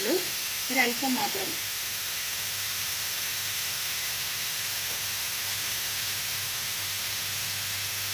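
Diced potatoes frying in a nonstick pan, a steady sizzle.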